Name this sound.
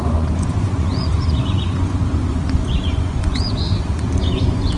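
bird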